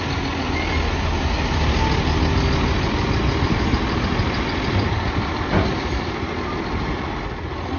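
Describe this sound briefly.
Autocar ACX garbage truck's diesel engine running steadily while its automated side-loader arm empties a wheeled cart.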